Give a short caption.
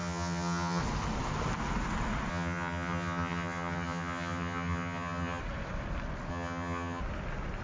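Street traffic noise with a low rumble throughout.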